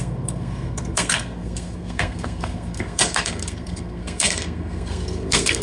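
Scattered sharp clicks and taps of hand work on a motorcycle frame, about nine in irregular spacing, some in quick pairs and the loudest near the end, over a steady low hum.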